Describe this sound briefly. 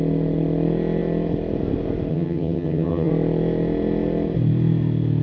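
Kawasaki Ninja 300's parallel-twin engine running steadily as the bike rides at low speed.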